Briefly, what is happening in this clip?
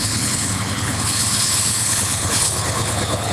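Norfolk Southern GE C40-9W diesel locomotive blowing its air horn chord at a grade crossing.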